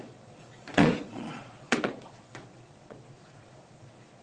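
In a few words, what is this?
door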